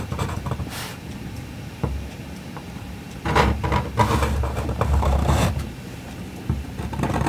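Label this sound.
pen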